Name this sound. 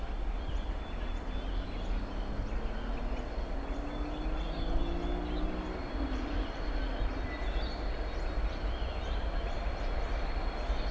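diesel locomotive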